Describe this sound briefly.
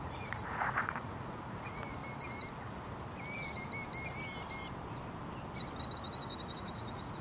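A bird calling over and over.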